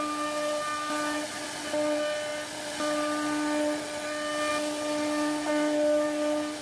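CNC router spindle running with a steady whine as the machine carves wood; the pitch holds while its upper overtones fade in and out.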